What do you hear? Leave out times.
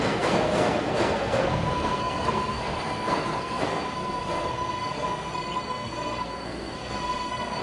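R188 subway train pulling into the platform and slowing to a stop. Rumble and clicks over the rail joints give way to a steady whine and wheel and brake squeal as it slows.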